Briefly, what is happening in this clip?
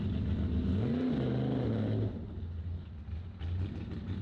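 Car engines running in street traffic.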